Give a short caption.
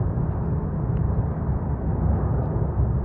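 Motor oil pouring from a plastic jug through a plastic funnel into an engine's oil filler, over a steady low rumble.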